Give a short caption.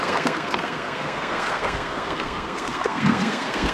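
Moving river water rushing and splashing steadily, with frequent short, sharp splashes and knocks scattered through it.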